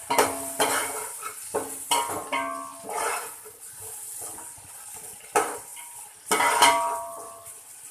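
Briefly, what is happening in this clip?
Steel ladle scraping and knocking against a large aluminium pot as onions, green chillies, mint and coriander leaves are stirred and fried in oil, under a steady sizzle. The pot rings briefly after the harder knocks.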